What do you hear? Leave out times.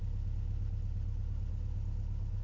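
Caterham Super Seven's engine idling steadily with a low, even rumble.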